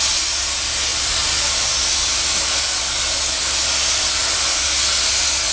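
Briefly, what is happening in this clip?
NSW 59 class steam locomotive 5917 letting off steam in a loud, steady hiss that doesn't let up.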